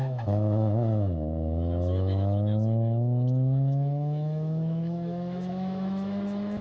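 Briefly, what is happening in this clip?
Rally car engine coming off the throttle into a corner, its note falling with short blips.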